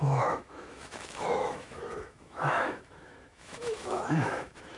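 A man breathing hard through dead bug core reps: four forceful breaths about a second apart, one with each rep, a couple with a short grunt in them.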